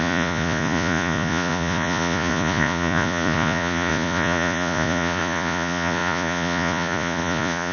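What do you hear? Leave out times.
Motor-driven soybean washing machine running steadily: a constant hum from the drive motor and belt, with soybeans churning in the water tank.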